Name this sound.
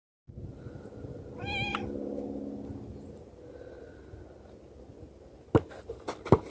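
cat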